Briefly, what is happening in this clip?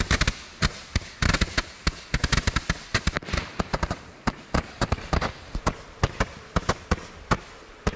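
Consumer fireworks going off.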